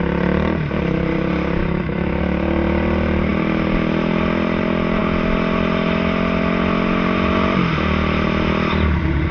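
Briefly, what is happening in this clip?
Dirt bike engine pulling along a gravel trail.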